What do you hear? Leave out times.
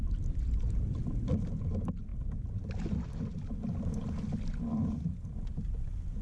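Wind buffeting the microphone, with scattered splashes and knocks as a fish is scooped in a landing net beside a kayak.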